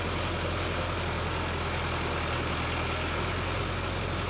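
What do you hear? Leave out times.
Diesel farm tractor engine running steadily as it tows and drives a compost turner through a compost windrow.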